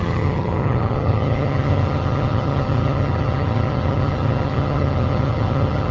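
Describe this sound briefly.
Small brush-cutter-type engine driving a homemade outboard, running steadily at constant throttle with an even drone.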